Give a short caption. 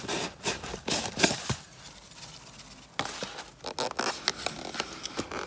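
Cardboard boxes and paper being handled: a sharp tap.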